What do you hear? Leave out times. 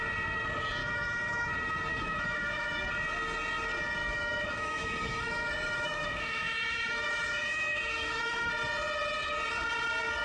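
German fire-engine two-tone sirens (Martinshorn) sounding continuously, their high and low notes alternating in a steady rhythm, with more than one siren overlapping. Low traffic rumble runs underneath.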